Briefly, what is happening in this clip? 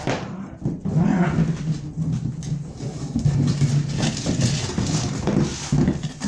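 Dog growling in play, in several low, drawn-out stretches while mouthing and shaking a stuffed toy.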